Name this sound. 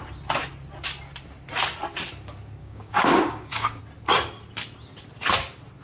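chopping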